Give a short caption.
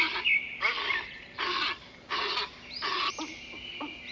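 Walrus herd calling.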